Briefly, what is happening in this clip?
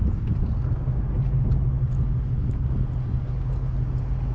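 Wind blowing across the camera microphone, a steady low rumble.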